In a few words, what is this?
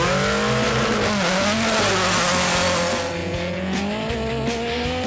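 race car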